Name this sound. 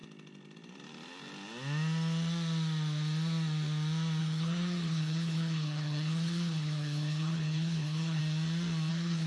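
chainsaw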